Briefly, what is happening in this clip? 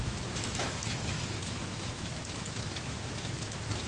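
Rain falling steadily in a thunderstorm: an even hiss with many small drop ticks.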